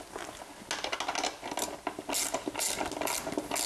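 Hand ratchet wrench tightening a bolt on a transducer mounting bracket: scattered light clicks at first, then short runs of pawl clicks about two a second as the handle swings back and forth.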